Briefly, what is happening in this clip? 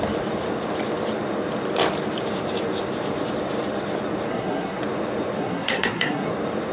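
Metal engine parts clinking and knocking against a plastic tub while they are scrubbed with a brush in lacquer thinner to degrease them.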